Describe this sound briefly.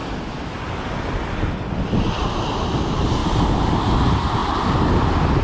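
Ocean waves breaking and washing up a sand beach, the rush swelling and easing several times.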